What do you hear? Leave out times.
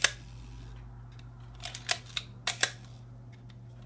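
Leica M3 rangefinder worked by hand: sharp shutter releases alternating with runs of clicks from its single-stroke film-advance lever, several cycles with short pauses between. The body is freshly overhauled and the wind runs smoothly.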